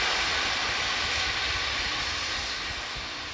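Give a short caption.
Hiss of gas venting from a Falcon 9 rocket on the launch pad.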